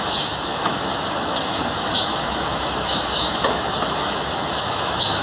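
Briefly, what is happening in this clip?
Steady rain falling, with sharp drop taps now and then.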